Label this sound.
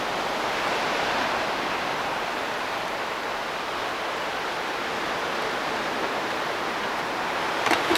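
knife chopping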